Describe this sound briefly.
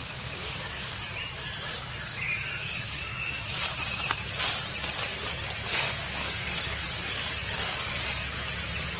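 Steady, high-pitched drone of an insect chorus that does not let up.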